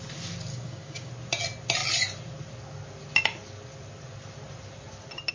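Glassware clinking and tapping a few times as thick custard is poured from one glass into another, a couple of the clinks ringing briefly.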